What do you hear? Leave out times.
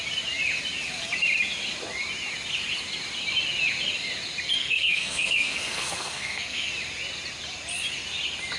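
A chorus of many small forest birds, chirping and twittering continuously.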